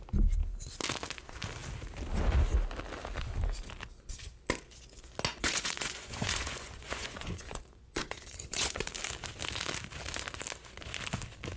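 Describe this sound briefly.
Hands crushing and crumbling blocks of gym chalk and loose chalk powder: a steady run of dry crunching and crackling, with chunks snapping apart.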